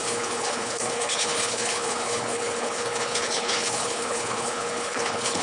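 Cleaver slicing a cooked chicken thigh on a plastic cutting board: a few sharp taps as the blade meets the board, over a faint steady hum.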